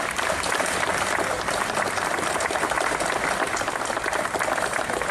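Audience applauding: the steady, dense clapping of many hands.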